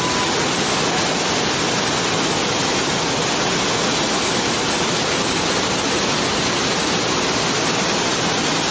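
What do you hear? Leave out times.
Water curtain of a fountain falling steadily from an overhead canopy into a shallow pool: a continuous, even splashing.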